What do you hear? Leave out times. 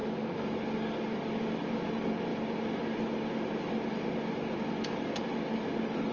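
A steady mechanical hum, unchanging throughout, with a few faint clicks from a portable typewriter's carriage and margin parts being moved by hand.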